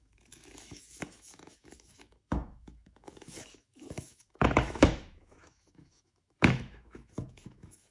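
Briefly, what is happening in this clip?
Cardboard product box for an Apple Magic Keyboard being handled and opened by hand: a string of knocks and thunks of the box against hands and table, with rustling and scraping of the card between them and a few short pauses.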